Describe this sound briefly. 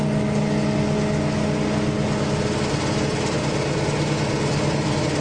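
New Holland FR9090 self-propelled forage harvester (825 hp) running under load while chopping maize, with a Case IH tractor hauling the silage trailer alongside: a loud, steady machine drone with several held tones that shift slightly in pitch now and then.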